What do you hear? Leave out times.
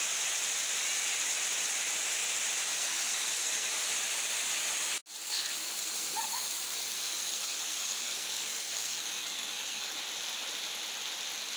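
Heavy tropical downpour: a dense, steady hiss of rain pouring onto the bare ground of the yard.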